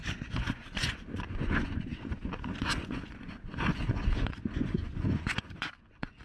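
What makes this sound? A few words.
scraping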